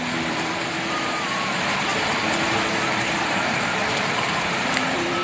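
Floodwater torrent rushing through trees: a loud, steady, dense roar of fast-moving water.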